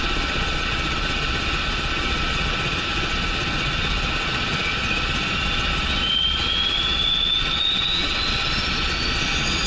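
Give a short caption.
Leonardo AW139 helicopter's twin PT6C-67C turboshaft engines whining as the main rotor turns during start-up.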